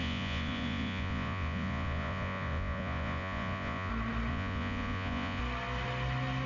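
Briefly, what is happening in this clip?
Renault Clio R3 rally car's 2.0-litre four-cylinder engine at full effort on a special stage: the revs climb and drop sharply with each gear change, several times over.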